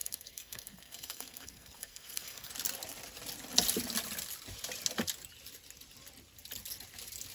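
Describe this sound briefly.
African savanna elephant chewing and pulling at thorny acacia branches: a dense, irregular crackle of snapping twigs and rustling leaves.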